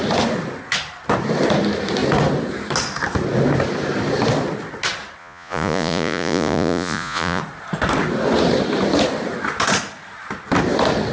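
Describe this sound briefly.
Skateboard wheels rolling back and forth across a wooden mini ramp.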